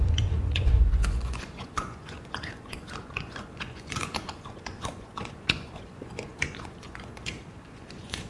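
Close-up chewing and gnawing on roast duck, with a scatter of short crunches and clicks as skin and meat are bitten off the bones. A low steady sound dies away about one and a half seconds in.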